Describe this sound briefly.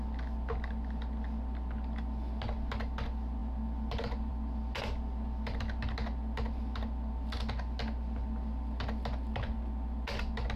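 Typing on a computer keyboard: irregular keystroke clicks in short runs with pauses.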